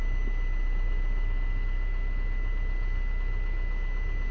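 Isuzu truck's diesel engine idling steadily, a low even rumble, with a thin high-pitched whine running alongside.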